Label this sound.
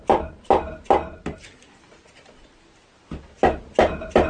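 piston tapping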